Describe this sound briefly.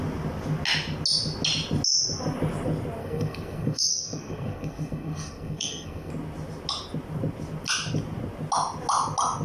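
African grey parrot vocalising: scattered short chirps and clicks.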